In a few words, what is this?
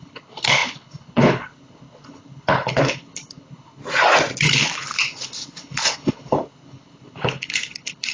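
card handling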